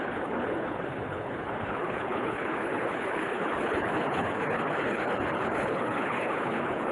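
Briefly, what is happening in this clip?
Sea surf washing against a rocky shore.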